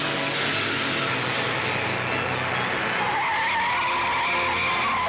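Car engine running at speed, then tyres squealing in a long drawn-out skid from about three seconds in, the squeal's pitch rising slightly and then sagging.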